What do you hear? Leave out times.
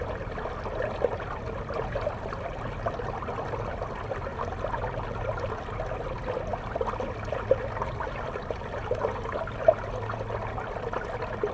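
River water flowing, heard through a waterproof action camera's microphone underwater: a steady bubbling trickle dense with many tiny pops and ticks.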